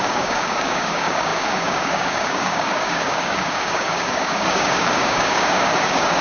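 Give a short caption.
A forest creek flowing steadily over rocks.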